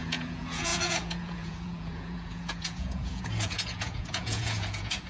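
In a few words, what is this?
vehicle engine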